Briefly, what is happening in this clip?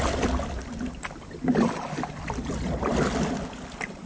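Water splashing and sloshing around a small boat under way on a canal, in uneven strokes with no steady engine tone.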